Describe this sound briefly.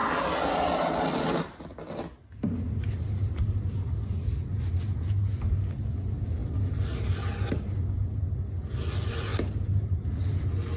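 Wooden strap cutter being drawn through a leather hide.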